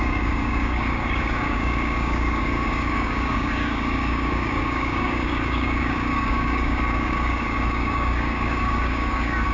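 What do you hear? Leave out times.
ATV engine running steadily as the machine drives up a dirt trail.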